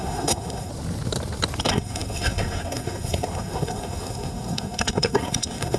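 Metallic clicks and clacks from a hand-cranked torque multiplier being turned on a semi truck wheel's lug nut, loosening it, with the loudest clack about one and a half seconds in and a quick run of clicks near the end.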